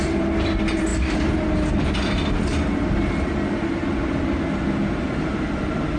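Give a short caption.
Battery-electric transit bus under way, heard from inside.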